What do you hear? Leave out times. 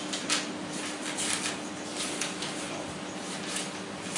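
Paper being handled, as pages of a book or notebook are turned and shifted: a series of short, irregular rustles over a steady low hum.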